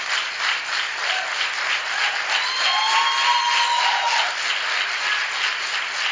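An audience applauding steadily. A single voice calls out over it in one long, high note about two seconds in.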